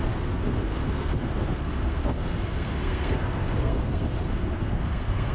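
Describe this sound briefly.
Honda Super Cub C125's air-cooled single-cylinder engine and exhaust running steadily while riding, with wind rushing over the microphone.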